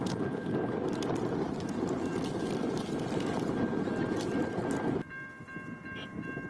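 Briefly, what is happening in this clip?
Rail vehicle running at a level crossing.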